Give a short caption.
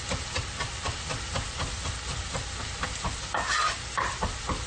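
Chef's knife knocking on a wooden cutting board as thyme leaves are roughly chopped: irregular light knocks.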